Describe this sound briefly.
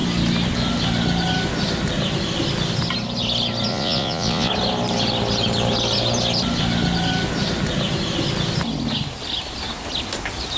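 Rural farmyard ambience: small birds chirping without a break.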